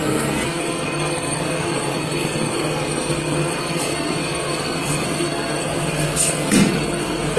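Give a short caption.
Steady low hum of bakery machinery.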